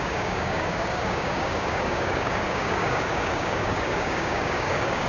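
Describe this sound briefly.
Waterfalls plunging into a river, heard close by: a steady, unbroken rush of falling water.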